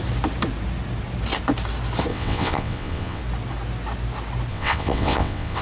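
Small craft scissors snipping cardstock, notching the corners of a scored pocket piece: several short, faint snips in small groups with pauses between them.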